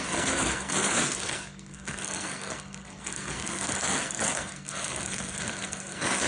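Plastic packaging crinkling as it is handled and opened: a black plastic mailer bag, then a clear plastic bag with a jersey inside, in irregular rustling bursts with short lulls.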